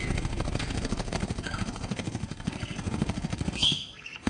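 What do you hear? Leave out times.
A 29-day-old budgerigar chick flapping its wings rapidly in place, a fast even flutter of wingbeats.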